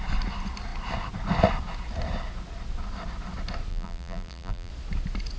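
Pages of a hardback Bible being turned by hand: paper rustling and swishing, loudest about one and a half seconds in, then lighter rustles and small taps as the hand settles on a map page.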